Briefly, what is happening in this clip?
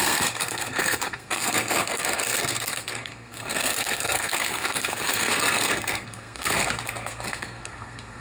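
Clear plastic packaging bag crinkling and rustling in irregular bursts as it is handled and pulled off a power tool.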